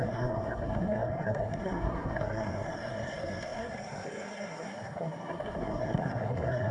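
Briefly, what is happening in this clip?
Underwater sound on a scuba dive.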